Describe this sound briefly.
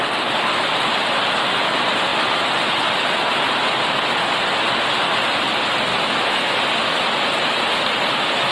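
Heavy rain pouring steadily onto garden foliage and a wet paved path, a dense even hiss.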